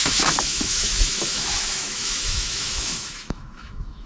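Aerosol spray can hissing in one long continuous spray that cuts off suddenly about three seconds in, followed by a couple of light clicks.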